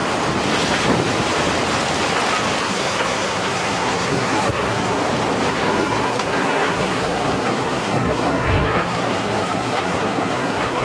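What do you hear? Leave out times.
Heavy rain pouring steadily.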